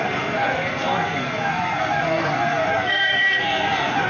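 A vehicle siren sounds in repeated falling sweeps, about two a second, over crowd voices. About three seconds in comes a brief, louder steady tone.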